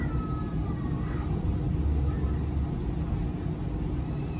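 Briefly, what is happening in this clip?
Interior running noise of a CAF Urbos low-floor tram under way.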